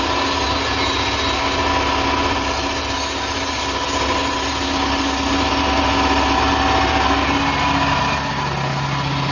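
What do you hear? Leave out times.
Crane lorry's engine running to drive the truck-mounted crane's hydraulics, a steady drone with several held tones.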